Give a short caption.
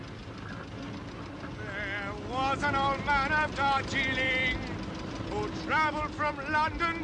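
Domestic ducks quacking in short repeated runs.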